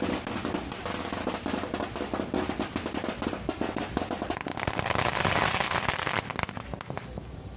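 Strings of firecrackers going off in dense, rapid cracks, loudest about four and a half to six seconds in, then stopping abruptly about six and a half seconds in and leaving a low steady rumble.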